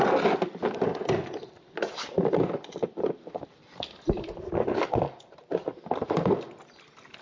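Irregular close knocks and clicks with rustling, fairly loud, from objects being handled near the microphone; it quietens just before the end.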